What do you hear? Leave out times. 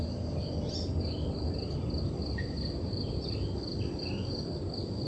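Rural ambience: insects trill steadily at a high pitch.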